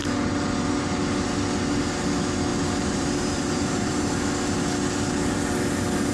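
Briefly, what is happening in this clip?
Steady hum and noise of CNC router machinery running in a woodworking shop.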